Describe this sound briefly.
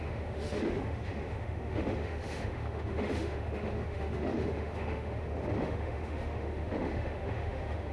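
KiHa 48-series diesel railcar running along the line, heard from inside the rear cab.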